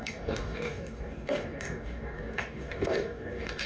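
Several sharp clicks and knocks from a small gadget being handled and pressed together. The loudest click is about one and a half seconds in, and a few lighter ones follow.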